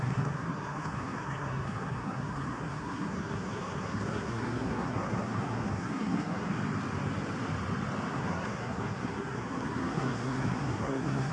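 Steady engine hum under a broad, even rushing noise, without a break or a sudden event.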